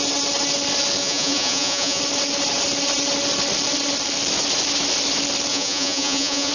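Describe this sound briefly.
Granbo ultrasonic cleaner running with glasses in its water-filled tank: a steady buzzing hum over a hiss.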